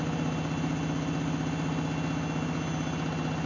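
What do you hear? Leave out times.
Candy GrandO Vita front-loading washing machine on its final spin at up to 1200 rpm, a steady motor and drum hum.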